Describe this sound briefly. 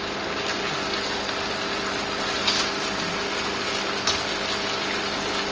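Prawns sizzling in a frying pan while being stirred.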